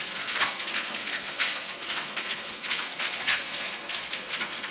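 Dachshunds on a running treadmill: a steady hiss with short, irregular scratchy sounds about once or twice a second.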